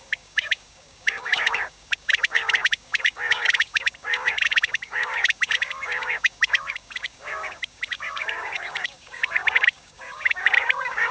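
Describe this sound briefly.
Rain quail calling over and over in quick runs of sharp, rasping notes with short gaps between them. It is a recorded lure call of the kind played at night to draw quail into nets.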